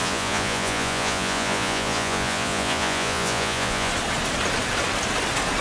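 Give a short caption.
Gentle rain falling steadily, an even hiss of drops.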